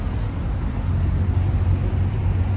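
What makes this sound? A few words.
road traffic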